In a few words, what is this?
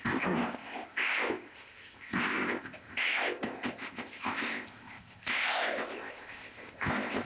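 shovel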